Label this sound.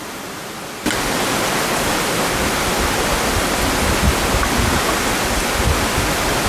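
water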